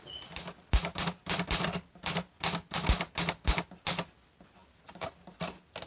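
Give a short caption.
Manual typewriter typing.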